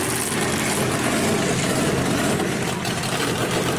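Lifted mud truck engine running steadily, a loud, low engine sound under a wash of noise.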